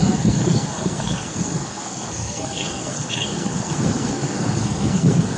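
Outdoor ambience: an uneven low rumble, louder at first, under faint, short, high chirps repeating every second or so, with two brief calls about two and a half seconds in.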